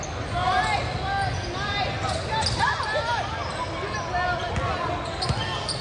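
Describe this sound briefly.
Basketball game in a large echoing gym: a ball bouncing and sneakers squeaking on the hardwood court.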